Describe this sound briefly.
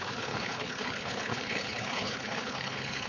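Tractor diesel engine running steadily, driving a tractor-mounted AFT 100 heavy-duty trencher.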